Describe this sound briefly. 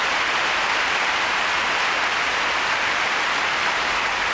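Large arena crowd applauding: dense, even clapping that holds at one level throughout.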